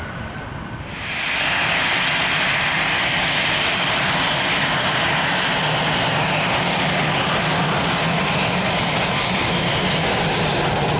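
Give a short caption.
Jet airliner's engines and rushing air as it passes close on its landing approach.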